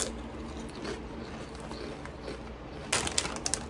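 A crisp potato chip bitten with a crunch at the start, then quiet chewing. Near the end comes a quick run of crackles as the foil chip bag is crinkled in the hand.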